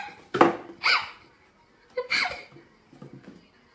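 A person laughing in short, gasping bursts, fading by the end.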